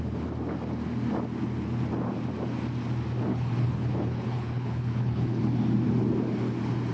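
High-speed passenger ferry's engines droning steadily at a low pitch as it passes, slowly growing louder, over the rush of its wash and wind on the microphone.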